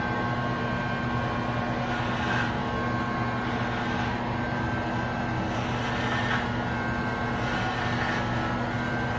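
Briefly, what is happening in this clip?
Corded electric hair clippers running with a steady buzz, with brief brighter rasps several times as the blade moves through short hair.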